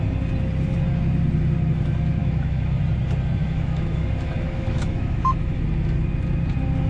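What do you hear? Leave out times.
John Deere tractor engine running steadily, heard from inside the cab.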